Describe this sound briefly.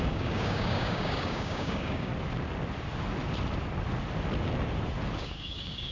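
Wind rushing over the microphone of a camera carried by a skier going downhill, mixed with the skis sliding on packed snow.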